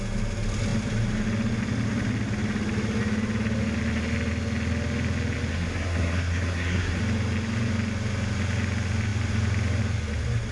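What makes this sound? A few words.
car engine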